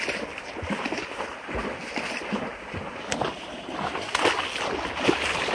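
A horse wading through a shallow muddy creek, its legs splashing and sloshing through the water with irregular thuds.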